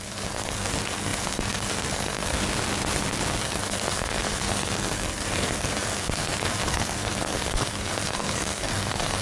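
Steady hiss and low hum of a 1951 newsreel film soundtrack, crackling with scattered clicks and a few louder pops.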